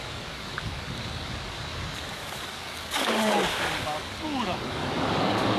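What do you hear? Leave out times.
Splashing in shallow river water.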